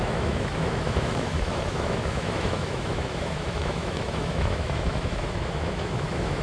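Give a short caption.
Motorbike riding at a steady speed: engine and road noise with wind buffeting the microphone in an uneven low rumble.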